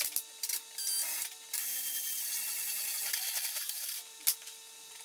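Cordless drill-driver running for about two and a half seconds from near the middle, fixing a steel bracket to the wall, its pitch dropping slightly as it loads up. Before it come light clicks and clatter of the bracket and screws being handled, and a sharp click follows it.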